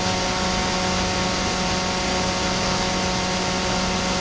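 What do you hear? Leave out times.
Steady electrical hum and hiss from the recording itself.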